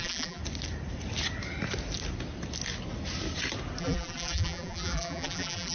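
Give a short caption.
Fingers rubbing wet masala paste into a whole pink perch on a banana leaf.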